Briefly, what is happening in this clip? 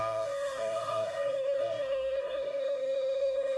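Federal Signal Thunderbolt 1000T tornado siren wailing at a steady pitch, held at full speed, with its blower running. The sound swells and fades slowly as the rotating horn sweeps toward and away.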